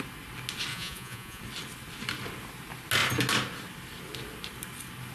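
Metal knitting needles of a circular needle clicking and tapping softly as stitches are worked, with the light rustle of yarn; a louder double click about three seconds in.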